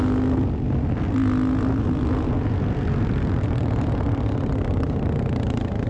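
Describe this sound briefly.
Yamaha Raptor 660 ATV's single-cylinder four-stroke engine through aftermarket Yoshimura pipes, pulling hard from a stop.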